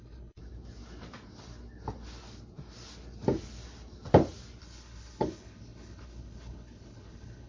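Paper towels rubbing and patting against raw spare ribs as the meat is dried, with four knocks, the loudest about halfway through.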